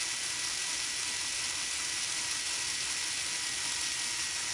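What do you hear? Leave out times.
Small geared DC motor of a homemade model tractor spinning its drilling auger: a steady high whine with gear buzz.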